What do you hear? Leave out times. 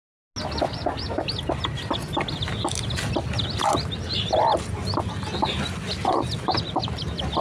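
Chickens: a hen clucking in short, repeated calls.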